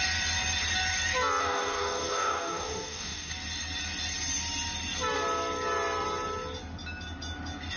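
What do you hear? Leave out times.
Diesel freight locomotive sounding its air horn for grade crossings over the steady low rumble of its engine.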